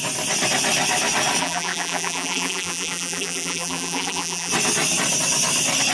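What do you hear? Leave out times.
Handheld butane torch flame hissing with a fast flutter as it is played over wet acrylic paint to pop air bubbles.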